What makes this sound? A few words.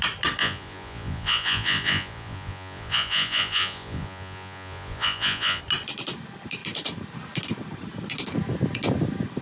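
mallet and chisel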